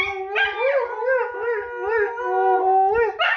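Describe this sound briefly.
A husky howls and 'talks' in wavering, sliding howls. It starts with short broken yowls.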